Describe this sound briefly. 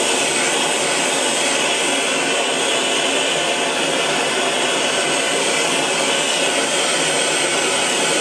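Hose-fed gas blowtorch burning steadily, its flame played on bronze fusible plugs to heat them for tinning the threads with solder.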